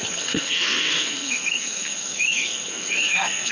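Steady high-pitched chorus of insects in a field at night, with short chirps repeating every second or so. A single knock sounds about half a second in, followed by a brief rustle.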